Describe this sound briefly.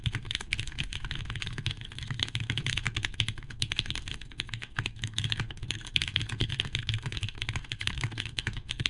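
Continuous typing on a full-size Carolina Mech Fossil mechanical keyboard with lubed Cherry MX Black linear switches, a carbon fibre plate and GMK ABS keycaps. It makes a dense, steady stream of keystrokes with no pauses.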